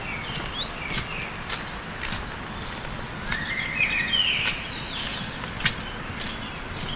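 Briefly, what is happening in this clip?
Footsteps walking on hard pavement, with a small songbird singing nearby.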